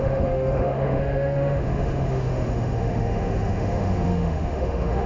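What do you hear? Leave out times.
Motorcycle engine running under way, with rushing wind noise on the onboard camera.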